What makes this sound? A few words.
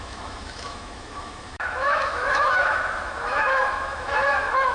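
goose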